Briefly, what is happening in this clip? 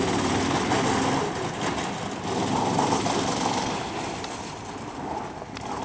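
Small 165cc go-kart engine running hard as the kart drifts on gravel, with tyres skidding and scattering gravel.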